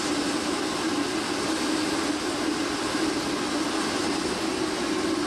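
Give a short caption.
Homemade waste vegetable oil burner running: a steady roar of burning oil and forced air with a strong, even hum underneath.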